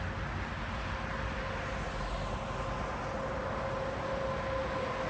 Sound effects > Vehicles
Sun Dec 21 2025 2
car, highway, road